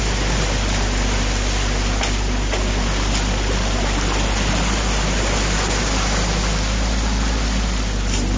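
Muddy stream water rushing steadily through a freshly breached beaver dam, over the low steady running of a mini excavator's engine. A few short sharp knocks stand out, the loudest a little over one and a half seconds in.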